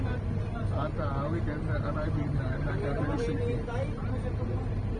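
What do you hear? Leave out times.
Steady low hum of a bus's engine inside the passenger cabin, with people's voices talking over it.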